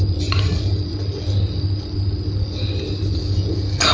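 Blue felt-tip marker drawing a letter on lined notebook paper, a faint soft scratching over a steady low hum, with one small click about half a second in.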